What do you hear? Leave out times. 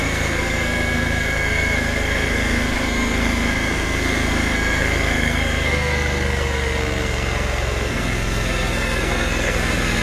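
Suzuki V-Strom 1000 V-twin engine running under way, with rushing wind.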